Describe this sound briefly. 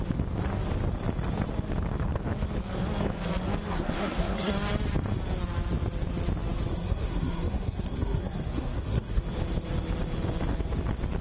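DJI Phantom quadcopter's motors and propellers whining steadily, heard from the drone's own onboard camera, over a low rush of wind on the microphone.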